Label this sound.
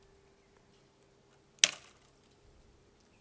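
knock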